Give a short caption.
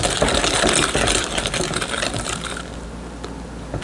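Wire balloon whisk beating an egg into creamed butter and sugar in a glass bowl.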